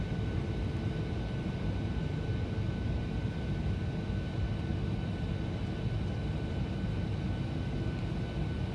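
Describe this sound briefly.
Steady engine and airflow noise inside the cabin of a passenger airliner descending on approach to land, with a thin steady whine above it.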